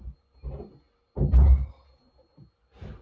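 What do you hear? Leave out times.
Irregular wooden knocks and thumps as a tall wooden shelf unit is shifted and bumped into position on top of a base cupboard.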